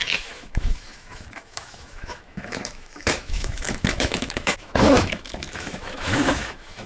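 Cardboard box being opened and handled: flaps pulled open and the box scraped, rustled and knocked about, with several dull thumps as the toy vacuum is slid out.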